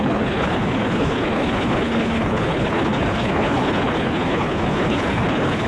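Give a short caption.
Steady rush of wind and propeller noise heard from a camera riding on a flying model Zivko Edge 540 aerobatic plane. A faint hum from the motor comes and goes through it.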